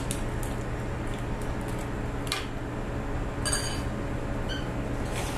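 Light clicks and taps of dishes and utensils being handled while preparing batter, with one short ringing clink of a dish or utensil about four seconds in and a smaller one a second later. A low steady hum runs underneath.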